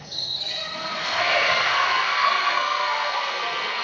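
Gym sounds during a basketball game: a ball bouncing on the hardwood court with voices in the hall. A brief high tone comes near the start, and the sound gets louder about a second in.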